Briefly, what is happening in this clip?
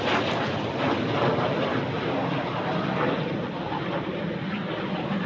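Jet engines of a formation of display jets flying past overhead: a loud rush of noise with sweeping changes in tone as the aircraft move across the sky.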